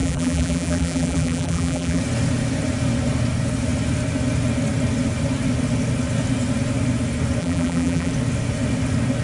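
Steady low mechanical drone of a food truck's kitchen machinery running, with a few steady tones riding above it and no change throughout.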